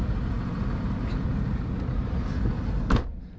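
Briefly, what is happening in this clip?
Parked car's engine idling, a steady low rumble heard from inside the cabin.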